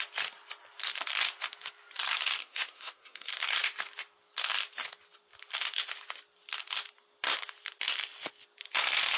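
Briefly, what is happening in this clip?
Dried, brittle coating on soft clay bars cracking and crinkling as fingers squeeze, break and peel it away. The crisp crackles come in quick irregular bursts, one after another.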